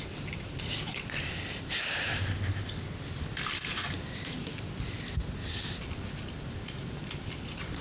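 Card paper rustling and crinkling as a cut-out puppet is handled and its parts are fastened together, with a few small clicks and a soft low thump about five seconds in.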